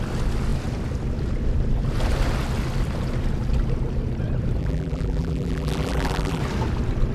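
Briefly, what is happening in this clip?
Choppy sea waves washing against concrete pier pilings and a seawall.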